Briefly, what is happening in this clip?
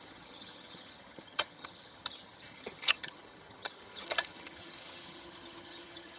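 Level crossing warning and barrier equipment in operation: a faint steady hum with scattered sharp clicks and knocks as the barrier booms start to come down.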